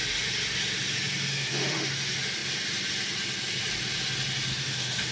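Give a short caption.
A steady low hum under a constant hiss, unchanging throughout.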